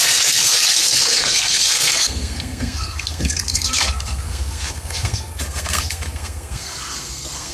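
Water splashing as hands swish raw sticky rice around a steel bowl of water, washing it. About two seconds in it turns quieter, with a low rumble and scattered small splashes and knocks as the rice is rinsed in a woven bamboo basket over a steel sink.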